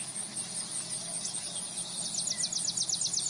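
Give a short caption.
Insects trilling: a steady high buzz throughout.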